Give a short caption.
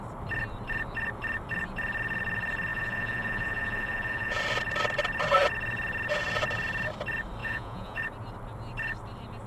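Beltronics STiR Plus radar detector alerting over car road noise.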